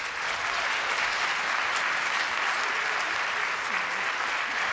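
Audience applauding steadily, the clapping starting right at the start and holding at an even level throughout.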